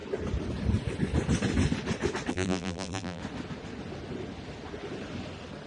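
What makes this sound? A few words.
train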